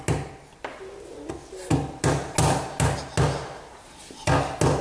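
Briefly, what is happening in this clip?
A baby banging on a wooden tabletop.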